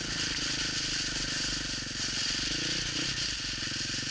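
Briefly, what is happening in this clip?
Enduro motorcycle engine running under way, its revs rising and falling again and again as it rides over loose beach pebbles.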